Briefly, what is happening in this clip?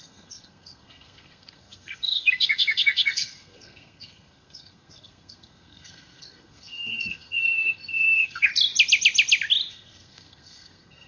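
A pan of lamb, potatoes and vegetables sizzling steadily as it fries.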